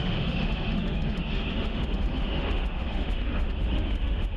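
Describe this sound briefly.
Boeing 737-800's CFM56-7B jet engines at take-off thrust as the airliner climbs overhead and away: a loud, steady roar with a sweeping, phasing quality.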